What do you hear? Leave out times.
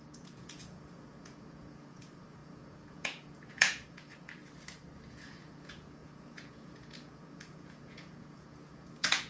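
Plastic clicks and snaps from a mobile phone's casing being pried apart by hand. Light ticks are scattered throughout, with about five louder sharp snaps.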